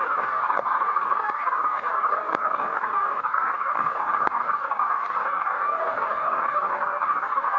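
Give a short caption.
Underwater rushing and gurgling of seawater, picked up by a waterproof compact camera held below the surface, with scattered small clicks and crackles.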